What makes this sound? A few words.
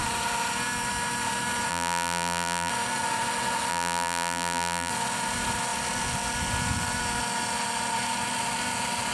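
rotary tool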